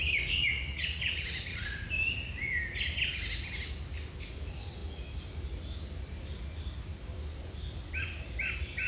Brajani, Kastav, Blackird-forest
Blackbirds, cuckoo...
rec setup: X/Y Senhaiser mics via Marantz professional solid state recorder PMD660 @ 48000KHz, 16Bit
22 May 2003, 19:14